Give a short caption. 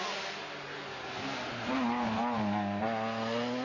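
BMW E36 3 Series rally car at full throttle on a closed road stage, its engine revving up and down through gear changes.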